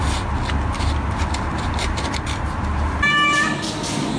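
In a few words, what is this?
cat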